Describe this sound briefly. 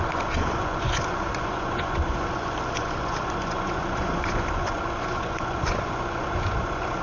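A steady hum with several constant tones runs throughout, broken by irregular sharp clicks and taps, typical of a blackbird's bill pecking mixed grain on a wooden bird table right beside the microphone.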